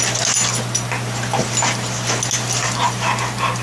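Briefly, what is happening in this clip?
Two dogs nose to nose, sniffing and mouthing at each other: a string of short, irregular snuffles and clicks, with soft dog whimpering.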